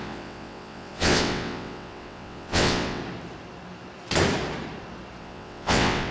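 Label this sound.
glass door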